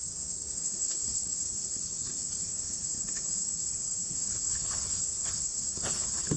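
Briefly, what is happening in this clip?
A steady, high-pitched insect chorus that runs without a break.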